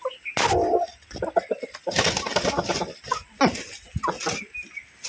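Desi chickens clucking and giving short squawks, with a flurry of wing flapping as a rooster mounts a hen. One sharp call about three and a half seconds in is the loudest sound.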